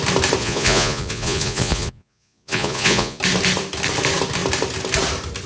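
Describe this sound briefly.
Rapid typewriter typing.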